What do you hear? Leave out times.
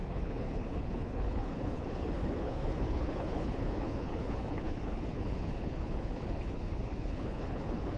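Motorcycle on the move, heard from the bike itself.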